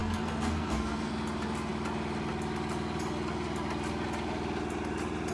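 Iseki combine harvester's diesel engine running steadily while the machine stands still, with a fast mechanical clatter over the engine note.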